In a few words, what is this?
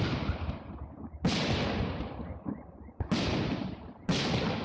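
fireworks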